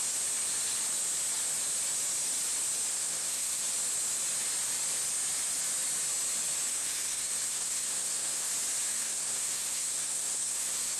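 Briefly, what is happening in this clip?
Torchmate CNC plasma cutter at work: a loud, steady hiss from the torch.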